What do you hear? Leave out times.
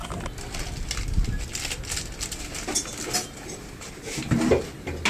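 Thin plastic packet crinkling and rustling in hand, a run of sharp crackles coming in several clusters.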